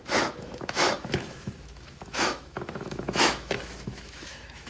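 A person's breathing close to the microphone: four short, breathy puffs of air at uneven intervals.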